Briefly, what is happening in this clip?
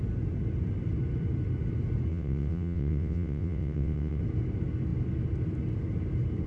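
Airliner's engines and airflow making a steady, loud low rumble, with faint steady whines above it.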